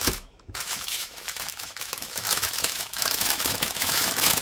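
Clear plastic packaging bags crinkling as they are handled, in an irregular run of rustling with a brief pause about half a second in.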